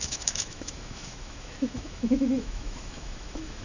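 A quick run of crisp crunching and rustling clicks in the first second, then a couple of brief, faint, low-pitched vocal sounds about two seconds in.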